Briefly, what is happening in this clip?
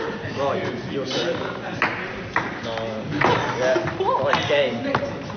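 Table tennis ball in a rally, hit back and forth between bats and bouncing on the table: about seven sharp clicks at uneven intervals.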